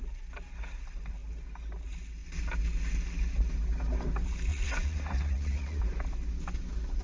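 Sounds on board a small fishing boat at sea: a steady low rumble with water splashing and scattered knocks. It gets louder about two seconds in.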